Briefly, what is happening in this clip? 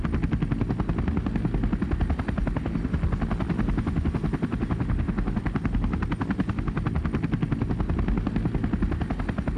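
Quadcopter drone's propellers and motors buzzing in flight, with a rapid pulsing and a steady high whine.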